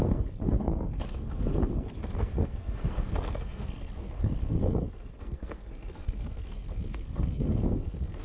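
A mountain bike rolling fast down a rooty dirt trail: the tyres rumble over the ground and the bike rattles and knocks over bumps, with a constant low wind rumble on the camera microphone. It gets quieter near the end.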